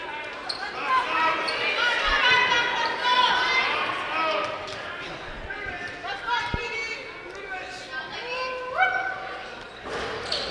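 Echoing gymnasium sounds during a basketball free throw: high voices calling and shouting from players and spectators, with a basketball bouncing on the hardwood court and one sharp knock about six and a half seconds in.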